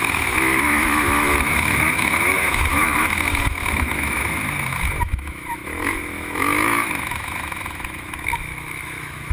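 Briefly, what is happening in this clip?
Motocross dirt bike engine revving up and down through the gears as it is raced around a dirt track, heard from a camera mounted on the bike, with occasional sharp knocks.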